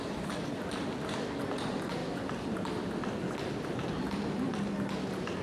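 Sports-hall ambience: irregular sharp clicks of table tennis balls being hit and bouncing, a few a second, over a murmur of spectators' voices.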